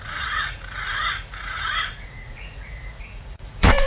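A bird calls three times in short harsh bursts. About four seconds in, a PCP air rifle fires a single sharp shot.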